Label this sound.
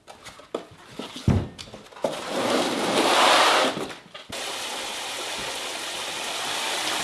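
faucet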